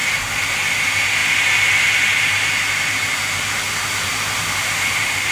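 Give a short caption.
CNC milling machine spindle running steadily while an end mill circular-interpolates the finish bore in an acrylic block: a steady high whine over an even hiss.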